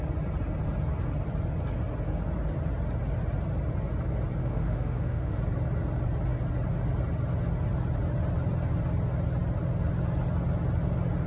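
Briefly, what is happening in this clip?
A 1996 Ford F350's 7.3 Powerstroke turbo-diesel V8 pulling the truck down the road, heard from inside the cab: a steady, loud engine drone over constant road noise.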